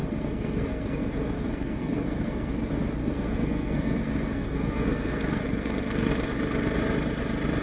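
An engine running steadily with a low hum that grows a little louder as it goes on.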